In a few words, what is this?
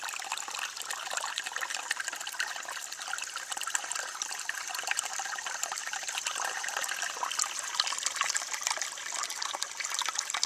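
creek water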